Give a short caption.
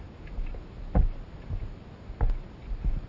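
Footsteps of a hiker walking on a dry, gravelly dirt trail.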